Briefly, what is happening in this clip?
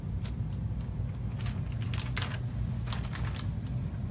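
Irregular light clicks and taps, several in quick clusters, over a steady low hum.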